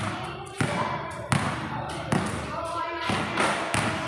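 Basketball being dribbled on a concrete court, each bounce a sharp slap, repeating about every three quarters of a second.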